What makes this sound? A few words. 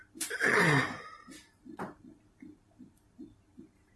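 human voice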